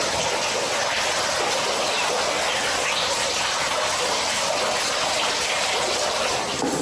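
Water running and splashing steadily, as a continuous even rush.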